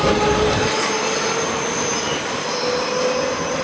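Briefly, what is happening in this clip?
Hamburg S-Bahn electric multiple unit pulling away around a curve: the wheels squeal in several high, gliding tones over the rumble of the train.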